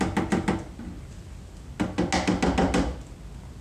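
Tin can of tomatoes tapped and scraped as it is emptied into a food processor bowl: a quick run of sharp clicks and knocks at the start, and another about two seconds in.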